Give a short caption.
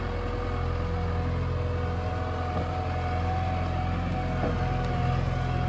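JCB backhoe loader's diesel engine running steadily as the machine drives slowly on dirt, a deep even drone with a steady whine over it.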